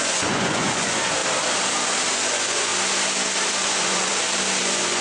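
Fountain fireworks on a cart spraying sparks: a loud, steady hissing rush, with a brief low thump about half a second in.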